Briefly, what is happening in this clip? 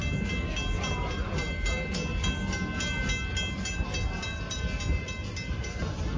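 Railroad crossing signal bell ringing in quick, even strikes, with held ringing tones, over the low steady rumble of the train running past the crossing.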